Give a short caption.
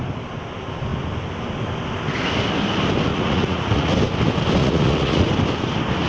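Wind rushing over the microphone of a moving vehicle, mixed with road and engine noise.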